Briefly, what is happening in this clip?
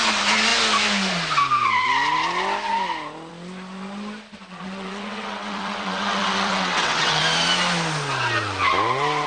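Two-litre rally cars driven flat out on a tarmac stage, engines revving high and dropping again and again as they brake and change gear into the bends, with some tyre squeal.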